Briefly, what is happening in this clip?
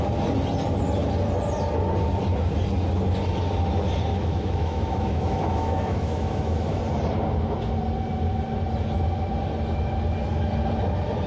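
SMRT Kawasaki C151 metro train running along the track, heard from inside the carriage: a steady rumble with a wavering whine over it.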